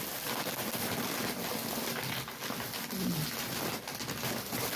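Plastic snack wrappers crinkling irregularly as they are handled and sorted through.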